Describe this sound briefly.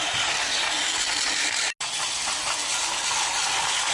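Battery-powered Plarail toy trains running on plastic track: a steady motor whirr with wheels rattling, swelling and fading as they pass, broken by four brief sudden gaps.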